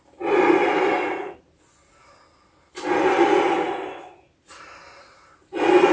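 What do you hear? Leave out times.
A man inflating a clear 24-inch Belbal balloon by lung power.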